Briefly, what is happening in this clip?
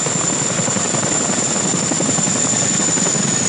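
CH-47 Chinook tandem-rotor helicopter in a low hover and settling onto the runway. Its two rotors chop with a fast, even blade slap over the steady high whine of its twin turboshaft engines.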